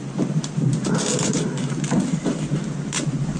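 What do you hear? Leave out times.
Hands working overhead on a PVC condensate drain line and foam-insulated refrigerant line: scattered light clicks, taps and rustling, with a few soft breaths.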